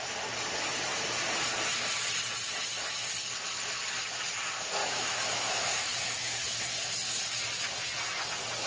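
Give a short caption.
Hot-water pressure washer spraying onto a John Deere 720 pony motor and its transmission: a steady, loud hiss of the jet against the metal, shifting a little as the wand moves, with a low steady hum underneath.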